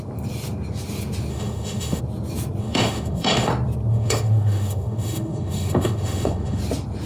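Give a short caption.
Wooden rolling pin rolling back and forth over pizza dough on a glass board: a faint, repeated rubbing.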